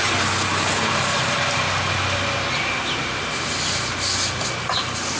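A motor vehicle's engine hum fading away over the first few seconds, over a steady high-pitched hiss, with a light knock at the start and another about five seconds in.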